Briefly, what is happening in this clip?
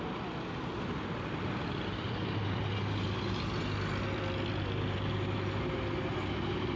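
Volvo EW130 wheeled excavator's diesel engine running under load as it digs and dumps bucketfuls of coal into a truck.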